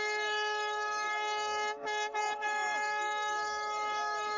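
An air horn held on one long, steady high note. It cuts out briefly two or three times about two seconds in, with faint shouting underneath.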